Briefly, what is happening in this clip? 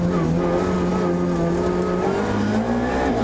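Renault Clio FA7 rally car heard on board at full attack: the engine revs hard and climbs through the gears, dropping in pitch at each shift.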